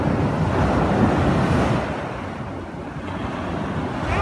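Small sea waves breaking and washing up a sandy beach, the rush of surf swelling twice, first in the opening two seconds and again near the end.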